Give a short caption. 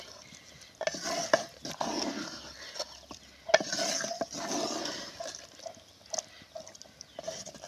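Cauliflower, capsicum and half-boiled potato in liquid being stirred with a wooden spoon in a clay pot.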